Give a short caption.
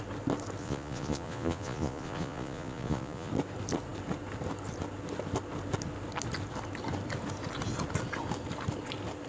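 Close-miked eating: chewing and biting into crunchy fried salted fish and raw vegetables.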